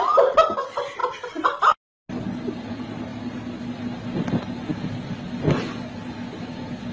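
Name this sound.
car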